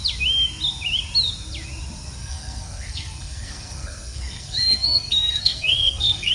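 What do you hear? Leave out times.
Birds calling outdoors.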